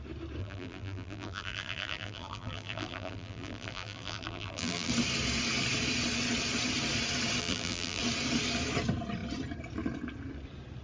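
Manual toothbrush scrubbing teeth, then a bathroom tap runs steadily for about four seconds, starting and stopping abruptly, before the brushing resumes faintly.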